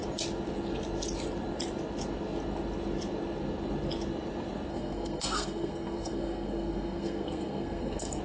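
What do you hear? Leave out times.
Close-up eating sounds of a person chewing roast chicken: soft wet squishing and scattered small mouth clicks.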